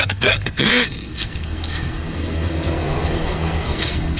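Car engine running steadily at idle, a low even hum, with a few faint clicks of hands and tools working over it.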